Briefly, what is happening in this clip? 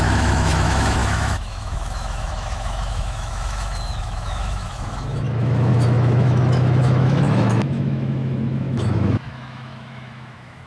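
Engine of a six-wheel BM-21 Grad rocket-launcher truck running as the truck moves off. The sound jumps abruptly several times in level and character. Late on, the engine note rises as it revs.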